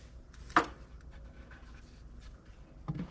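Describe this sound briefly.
Porter-Cable DA250C pneumatic angled brad nailer firing brads into wooden soffit boards overhead.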